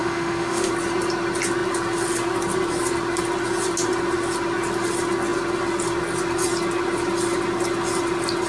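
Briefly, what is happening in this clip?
A steady hum at one pitch, with faint scattered ticks and small wet splashes of a baby Chacoan tegu paddling in shallow water in a plastic tub.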